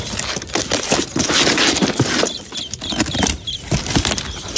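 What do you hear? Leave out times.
Box cutter slicing packing tape on a cardboard box, with the cardboard flaps being handled and pulled open: irregular scraping, tearing and sharp taps.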